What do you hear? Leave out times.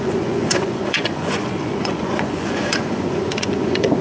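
Sparse, irregular light metallic clicks and clinks of a wrench working the blade adjustment bolts on a band sawmill, turned a little at a time.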